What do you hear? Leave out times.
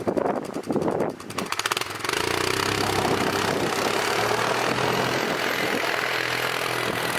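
Four-wheeler (ATV) engine running under load while it pushes deep snow, revving up and easing off a couple of times. Its pitch rises and falls as it strains through the drifts.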